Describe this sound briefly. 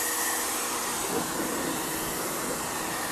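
Lutian LT501-1800A electric pressure washer running steadily: the pump motor's hum under the hiss of the water jet striking brick and blasting off old paint.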